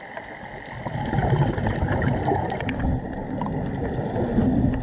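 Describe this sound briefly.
Scuba diver breathing underwater through a regulator.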